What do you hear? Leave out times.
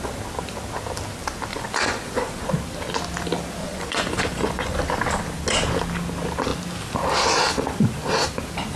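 Close-miked chewing and wet mouth sounds of a person eating chicken inasal and rice by hand, with irregular sharp smacks and clicks.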